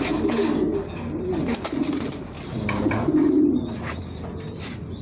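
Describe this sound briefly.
Domestic pigeons cooing.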